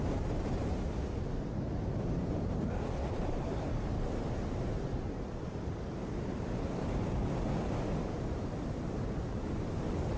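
Steady rushing wind with slow swells, rumbling low on the microphone.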